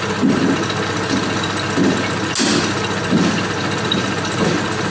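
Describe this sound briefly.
Vacuum pump running steadily as it draws the air out of a bell jar.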